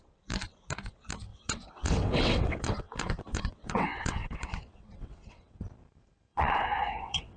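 Dry leaf litter and twigs on a sandy riverbank being disturbed: scattered sharp clicks and short crunching bursts with quiet gaps between.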